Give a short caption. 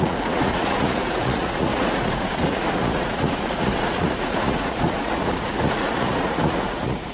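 Heavy thunderstorm downpour: dense, steady rain noise with no break.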